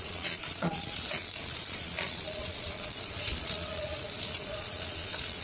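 Garlic cloves frying in coconut oil in a pan: a steady low sizzle with scattered sharp crackles, most of them in the first half.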